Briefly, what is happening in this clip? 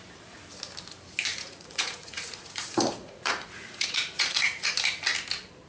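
Plastic marker pens being picked up and handled on paper: a string of irregular light clicks and taps as the pens knock against each other and the sheet.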